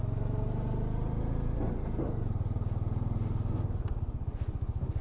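Bajaj Dominar 400's single-cylinder engine running steadily under way. About four seconds in, the note eases into slower, more separate beats as the throttle comes off.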